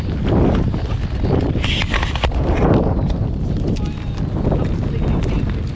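Wind buffeting an action camera's microphone as a low, steady rumble, with horses' hooves clopping on a gravel track.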